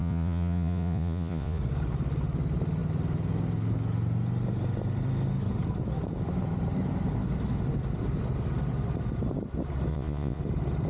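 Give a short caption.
Motorcycle engine running while the bike is ridden through town, its low note rising and dropping as the rider opens and closes the throttle, over steady road and wind noise.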